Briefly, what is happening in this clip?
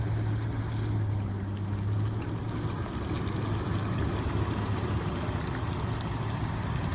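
Toyota FJ Cruiser's 4.0-litre V6 running at low revs through a creek crossing.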